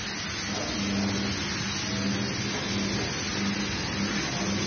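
Steady hissing rush of air in a paint spray booth filled with spray mist, with a low hum fading in and out beneath it.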